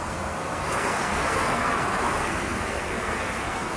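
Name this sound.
noise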